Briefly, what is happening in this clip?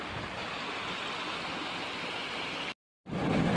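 Rushing water from a small cascade spilling into a lake, a steady rush with no pitch.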